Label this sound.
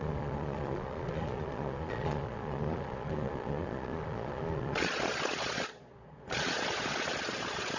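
power tool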